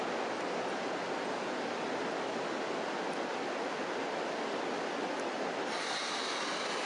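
Steady rushing noise of an electric train standing at an underground station platform, its onboard equipment running. About five and a half seconds in, a louder hiss sets in.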